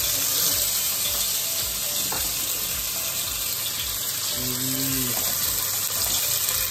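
Steady hiss of oil heating in a frying pan on the hob, with a brief low hum about four and a half seconds in.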